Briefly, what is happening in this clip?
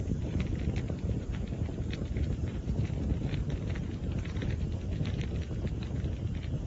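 Wood campfire crackling with many small, quick pops over a low rumble.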